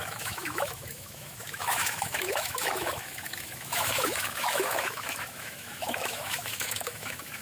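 Rubber boots wading through shallow water, splashing and sloshing irregularly with each step.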